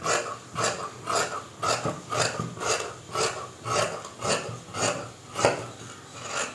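Large tailor's shears cutting through trouser cloth, a steady run of rasping snips at about two a second.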